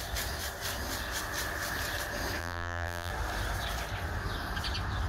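Outdoor garden ambience: a faint, rapid ticking, about five a second, that fades out about halfway through, over a steady low rumble.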